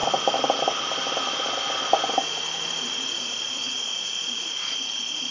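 Mya QT hookah bubbling as smoke is drawn through the water in its base, a rapid run of small bubbles for about two and a half seconds, then stopping. Crickets chirp steadily throughout.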